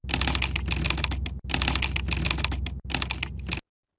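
Rapid clattering typing on a keyboard, a quick run of key clicks in three stretches broken off abruptly, over a low hum.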